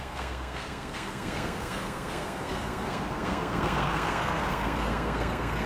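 SY class 2-8-2 steam locomotive working hard with a loaded coal train, its exhaust beating in a regular chuff over a low rumble. About halfway through, a loud hiss of steam swells up as the cylinder drain cocks blow.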